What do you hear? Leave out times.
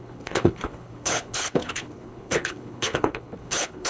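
Small plywood pieces being picked up and set down on a plywood workbench: an irregular string of sharp wooden clacks and knocks.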